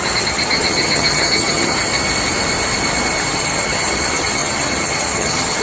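Insects singing steadily in summer woodland: a continuous high buzz, joined about a third of half a second in by a pitched whistling note that pulses at first and then holds steady.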